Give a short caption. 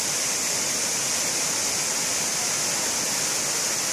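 Iguazu Falls' waterfalls pouring, a loud, steady rush of heavy falling water that holds even throughout, heard close from the foot of the falls.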